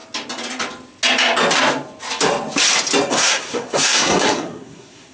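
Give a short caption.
Metal scraping and clanking as a part is pried loose inside a sheet-metal furnace cabinet: a few faint clicks.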